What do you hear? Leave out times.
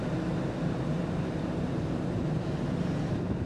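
Wind buffeting the microphone on a moving ferry's open deck, over the rush of sea water along the hull and a steady low drone from the ship.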